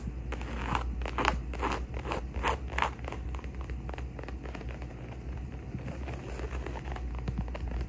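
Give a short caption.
Long acrylic fingernails scratching rapidly back and forth over woven upholstery fabric on a padded armrest, in quick short strokes.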